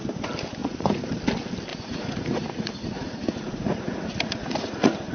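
Polygon Siskiu T7 mountain bike ridden along a dirt forest trail: steady tyre and wind noise with irregular clicks and knocks as the bike rattles over bumps.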